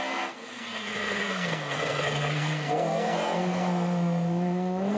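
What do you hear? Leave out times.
Race car engines, several cars in turn, accelerating hard up through the gears: the engine note climbs steeply in each gear and drops back at every upshift, over and over.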